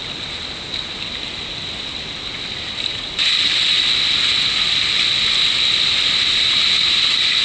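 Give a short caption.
Rushing whitewater and water splashing around a kayak running a rapid, picked up by a camera on the boat, so the sound is thin and hissy with no low end.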